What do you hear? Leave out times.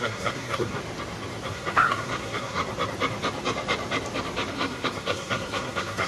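Yellow Labrador retriever mother panting quickly and evenly, faint.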